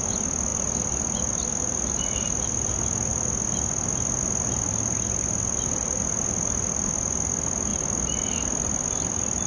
Morning ambient sounds recorded from atop bluff overlooking rapids in Meramec River.